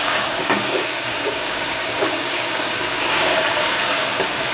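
Tomato masala sizzling in a large aluminium pot while a wooden spatula stirs it, with a few sharp knocks of the spatula against the pot.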